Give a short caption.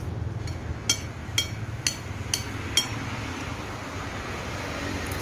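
Metal spoon and fork clinking against a plate while eating. The sharp clinks come in quick runs of four or five.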